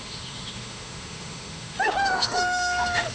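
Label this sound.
rooster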